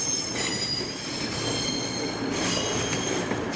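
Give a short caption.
Arriva CrossCountry Class 221 Super Voyager and Class 220 Voyager diesel-electric units, nine cars, arriving under the rumble of their underfloor diesel engines.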